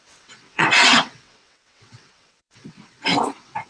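Chef's knife blade scraping across a plastic cutting board while shredded cabbage is swept off it: one short, loud scrape about a second in, then two softer scrapes near the end.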